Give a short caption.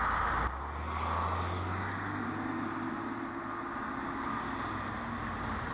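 Cummins ISC inline-six diesel of a 2002 Blue Bird CS transit bus pulling away and accelerating, its engine note rising in steps.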